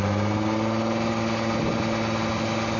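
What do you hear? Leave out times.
Nissan GT-R R35's twin-turbo 3.8-litre V6 revved while parked, through an iPE remote-controlled valved performance exhaust. A string of about six quick throttle blips comes first.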